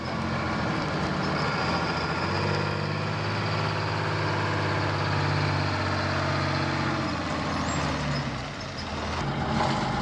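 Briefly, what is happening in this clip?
1979 Ford 9000 truck engine running.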